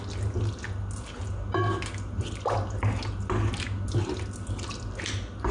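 Wooden spoon stirring chunks of chicken and bacon through a shallow pool of liquid in a frying pan: wet sloshing and scraping, with irregular knocks of the spoon against the pan, the loudest about one and a half seconds in and again near the end.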